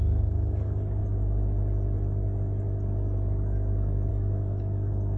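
Steady low electrical hum of running aquarium equipment, a motor drone with a few fixed tones that holds unchanged throughout.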